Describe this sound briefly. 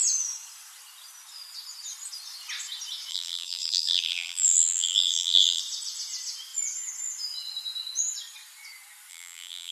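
Small songbirds singing.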